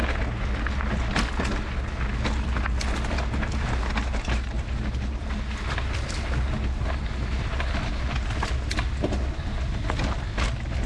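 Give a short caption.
Mountain bike ride on a dirt singletrack: a steady low rumble of wind buffeting the microphone and tyres on the dirt, with frequent sharp clicks and knocks from the bike rattling over the trail.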